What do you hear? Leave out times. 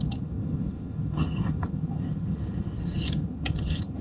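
Snap-off craft knife blade cutting through a small block of modelling foam.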